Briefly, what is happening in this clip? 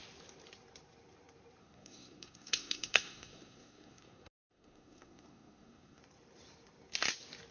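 A person blowing hard on a smoking wood fire to kindle it: breathy gusts in three spells, with a few sharp snaps from the burning sticks.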